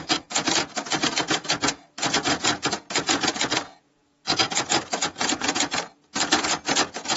Sound effects > Objects / House appliances
Typewriter Typing 04
A foley recording of a vintage typewriter at medium distance to the microphone typing nonstop.
Una grabación de foley de una máquina de escribir vintage a media distancia del micrófono escribiendo sin parar.
Bell, Chaotic, Ding, Foley, Keyboard, Keys, Mechanical, Old, Retro, Typewriter, Typing, Vintage, Writing